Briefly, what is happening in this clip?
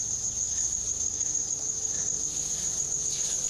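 Crickets chirping at night: a steady, high, rapidly pulsing trill that runs without a break.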